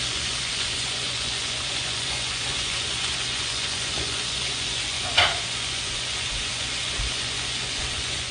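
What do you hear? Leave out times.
Shrimp sizzling in oil in a nonstick frying pan, with a few sharp taps of a wooden spoon against the pan as they are stirred.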